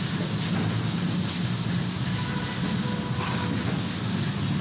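Chalkboard duster wiping chalk off a blackboard in repeated quick back-and-forth strokes, a faint dry scraping.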